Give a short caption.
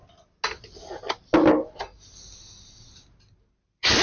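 Impact wrench loosening a motorcycle crankcase bolt: light clicks of metal being handled and a brief hiss.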